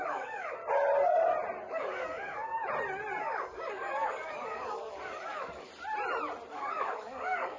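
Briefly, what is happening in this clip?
Newborn Labrador puppies crying and whimpering: many short, high squeals that rise and fall, overlapping one another.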